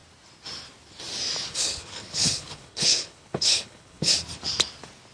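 A baby's short, faint breaths and snuffles close to the microphone, a few each second.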